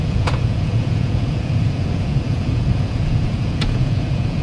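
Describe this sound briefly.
Steady low rumble inside the cabin of an Airbus A380 on takeoff: engine and airflow noise.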